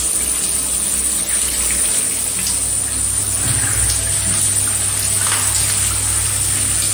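Steady running and splashing water while a wet golden retriever puppy is washed in a shower, with a few faint small knocks.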